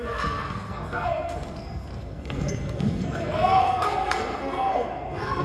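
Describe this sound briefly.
Youth basketball game on a hardwood gym floor: the ball bouncing, sneakers squeaking, and crowd chatter echoing in a large hall.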